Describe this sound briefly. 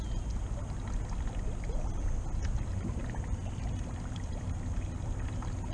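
Steady low rumble and hiss of a bass boat on calm water, with a faint steady high whine throughout and a few faint high chirps.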